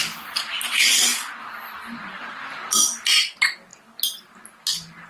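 Kitchen utensils giving a run of about six sharp clicks and taps in the second half, after a soft background hiss with two brief swells at the start.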